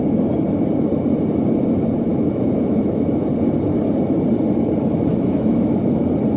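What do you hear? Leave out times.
Boeing 737-900 cabin noise at a window seat during the climb after takeoff: steady jet engine and airflow noise.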